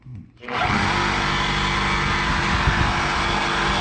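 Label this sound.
reciprocating saw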